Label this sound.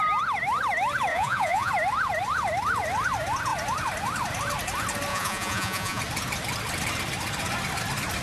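siren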